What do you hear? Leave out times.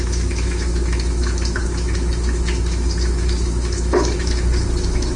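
Bacon frying in an electric skillet: a steady sizzle with faint scattered crackles.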